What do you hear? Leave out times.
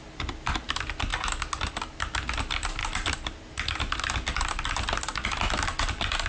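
Fast touch typing on a Tecware B68 mechanical keyboard with Gateron Black linear switches and stock PBT keycaps: a rapid, continuous clatter of keystrokes with a few brief pauses.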